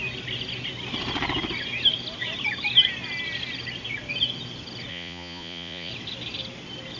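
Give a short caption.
Wild birds chirping and calling over the steady sound of the bush, many short calls overlapping throughout, with a high note repeating at an even pace behind them.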